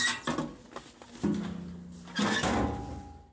Sound effects > Objects / House appliances
DOORMetl-Samsung Galaxy Smartphone, CU USPO-Mail Slot, Open, Letters in Slot, Close Nicholas Judy TDC
A mail slot opening, letters into slot and closing. Recorded at the United States Post Office.
slot, Phone-recording, letters, foley, mail-slot, mail, close